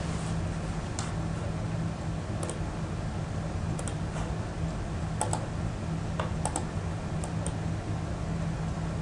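Scattered clicks of a computer mouse, a few in quick pairs, over a steady low electrical hum.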